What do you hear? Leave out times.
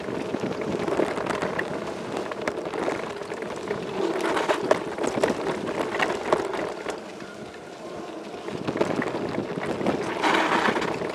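Downhill mountain bike running fast over a dirt and gravel trail: a constant rumble of knobby tyres on loose ground, with frequent rattles and knocks from the bike and wind buffeting the microphone of a camera riding along.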